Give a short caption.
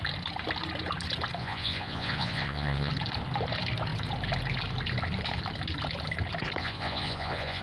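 Small pond fountain jet splashing and trickling steadily back onto the surface of a garden pond, with many small droplet patters.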